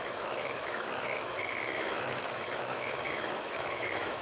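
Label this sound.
hand mixer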